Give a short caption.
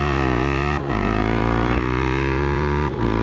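Honda CB 300F Twister's single-cylinder engine running on ethanol at full throttle, accelerating hard from near standstill.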